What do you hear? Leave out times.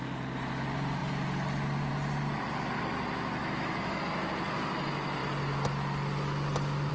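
Tractor engine running steadily.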